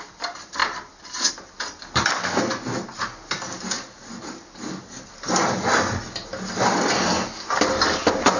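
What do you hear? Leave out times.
The plastic chassis and parts of an HP LaserJet 6P being pried at with a screwdriver and pulled apart by hand: an irregular run of clicks, knocks and rattles of hard plastic and loose metal parts, with short scraping rubs.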